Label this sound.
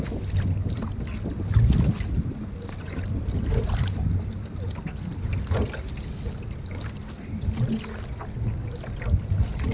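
canoe paddle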